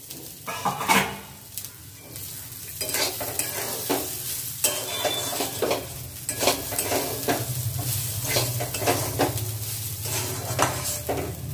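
Soaked rice with vegetables and whole spices frying in a stainless-steel kadai, stirred with a spatula: repeated scraping strokes against the pan over a light sizzle.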